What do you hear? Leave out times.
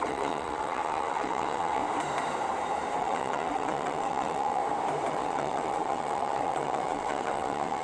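A JR East E233-3000 series electric commuter train running through at speed.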